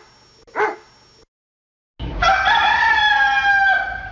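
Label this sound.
rooster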